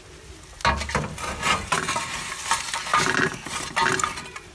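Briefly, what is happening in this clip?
A steel shovel scraping up burning embers and ash and tipping them onto a wide metal pot lid, the embers clattering and crackling on the metal in about four bursts. The coals are heaped on the lid to give top heat while the sealed pot slow-cooks.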